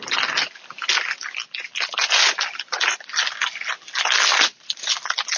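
Plastic wrapping crinkling in irregular bursts as it is handled and pulled off a new reverse osmosis membrane.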